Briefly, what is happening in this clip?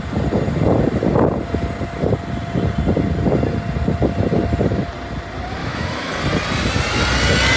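Road traffic, with a bus driving past.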